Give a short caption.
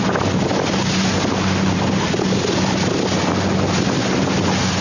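Speedboat under way at speed: the engine's steady low drone under a constant rush of wind and water spray on the microphone.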